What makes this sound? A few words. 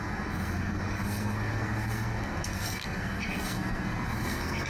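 vehicle engine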